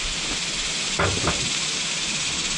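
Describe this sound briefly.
Rain falling steadily through the trees, a constant hiss.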